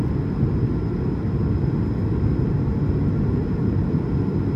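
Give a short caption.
Steady cabin roar inside an Airbus A220-300 climbing after takeoff: its Pratt & Whitney PW1500G geared turbofan engines and the rush of air over the fuselage, with faint steady whining tones above the low roar.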